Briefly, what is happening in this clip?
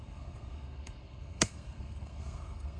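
Nedfoss Big Dog, a large fixed-blade camp knife, chopping into a thin branch.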